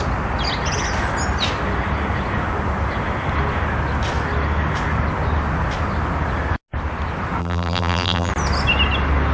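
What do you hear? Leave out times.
Small bird chirping.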